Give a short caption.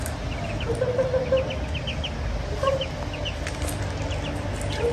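Ducklings peeping in short, high chirps.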